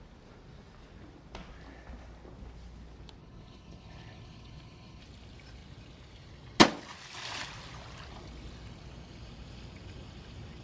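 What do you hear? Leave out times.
A Panasonic DVD player thrown into a swimming pool.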